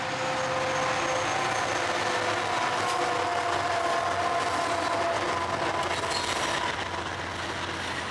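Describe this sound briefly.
Freight train passing close by.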